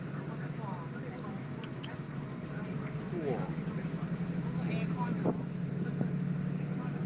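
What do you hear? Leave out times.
Steady low drone of a tour coach's engine and road noise, heard from inside the passenger cabin while it drives along.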